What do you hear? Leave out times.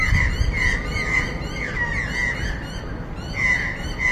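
Sulphur-crested cockatoos and pied butcherbirds squabbling in the trees.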